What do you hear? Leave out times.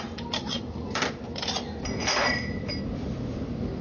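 Small ceramic side-dish bowls clinking as they are set down on trays and the loaded trays are stacked: a string of sharp clinks.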